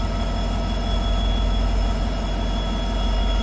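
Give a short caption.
WDP4D diesel-electric locomotive, with its EMD 16-cylinder two-stroke diesel, working under power as the train starts to move off, heard inside the cab: a steady heavy low rumble with a steady whine over it.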